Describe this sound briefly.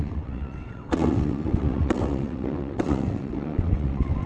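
Aerial fireworks shells bursting.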